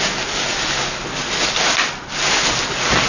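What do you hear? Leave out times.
Plastic carrier bag rustling and crinkling as it is pulled off a plastic food basket.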